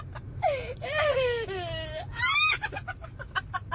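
Sulphur-crested cockatoo mimicking a child's laugh, together with the child laughing: a long falling cry, a short rising-and-falling cry, then a quick run of 'ha-ha' pulses, about five a second, near the end.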